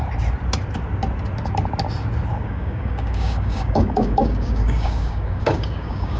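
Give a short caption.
Hand and phone handling noise under a van: scattered light clicks and taps over a low rumble.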